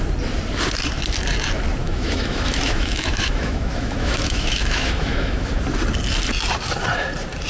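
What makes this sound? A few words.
wood auger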